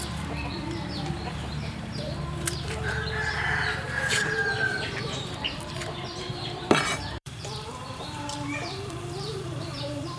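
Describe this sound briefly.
Cleaver chopping red onion on a wooden cutting board.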